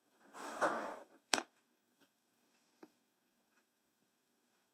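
Hands working kinetic sand: a brief rustle about half a second in, a sharp click about one and a half seconds in, then a smaller click and faint scattered ticks.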